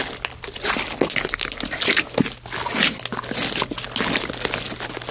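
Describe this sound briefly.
Slime being squished and stretched by hand: irregular crackling and sharp clicking pops.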